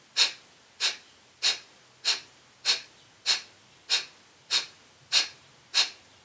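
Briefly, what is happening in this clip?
Kapalbhati (breath of fire) breathing.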